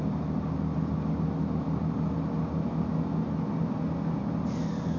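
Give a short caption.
Inside a GWR Class 165 diesel multiple unit: the underfloor diesel engine drones steadily under power.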